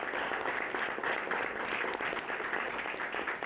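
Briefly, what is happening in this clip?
Small audience applauding: dense, steady clapping of many hands.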